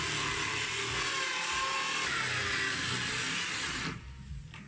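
Hand-held power saw cutting through an OSB panel, running steadily and then stopping abruptly about four seconds in. A sharp knock follows near the end.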